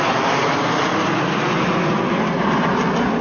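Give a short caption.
Jet engines of a five-ship formation of Hawk jet trainers flying past overhead: a loud, steady roar whose tone slowly sweeps and shifts as they pass.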